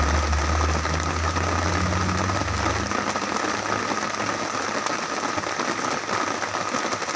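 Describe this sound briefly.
Heavy rain falling on a wet asphalt road, a steady hiss.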